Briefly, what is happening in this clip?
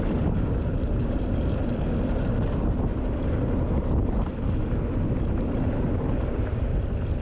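Mountain bike rolling fast along a dirt trail: a steady rumble of the tyres on dirt, with wind buffeting the microphone.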